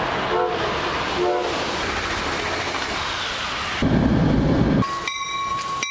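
Commuter train passing a station platform at speed, with two short horn blasts about half a second and one and a half seconds in. About four seconds in, the sound cuts to a low rumble from a moving train, then to a steady high tone for about a second near the end.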